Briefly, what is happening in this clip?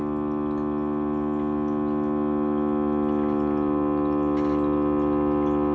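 HumminGuru ultrasonic vinyl record cleaner running: a steady electric hum with many overtones that slowly grows louder.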